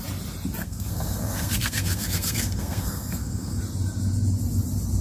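Cloth rubbing and rustling close to the microphone over a low steady rumble, with a short run of light clicks about one and a half seconds in.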